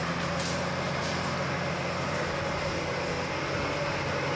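Nissan Patrol GR 4x4 driving off-road, its engine running at fairly steady revs with a low, even hum.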